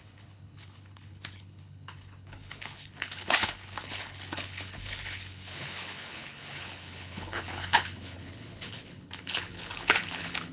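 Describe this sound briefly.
Plastic shrink-wrap crinkling and tearing as a sealed trading-card box is unwrapped, with scattered sharp crackles and rustles.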